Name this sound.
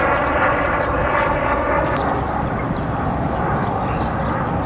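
vehicle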